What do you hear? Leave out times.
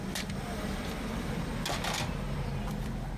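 Parts of a partly disassembled laser printer clicking and knocking as it is handled.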